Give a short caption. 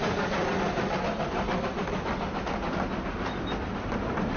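Narrow-gauge steam train running.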